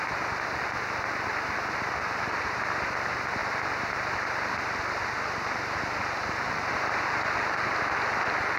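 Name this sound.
crowd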